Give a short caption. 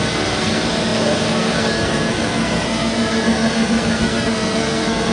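Matsuura MAM72-25V five-axis machining center running.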